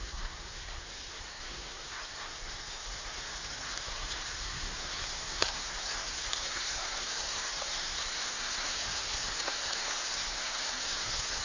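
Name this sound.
rain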